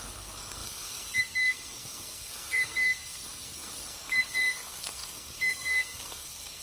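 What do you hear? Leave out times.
Chestnut-winged cuckoo calling.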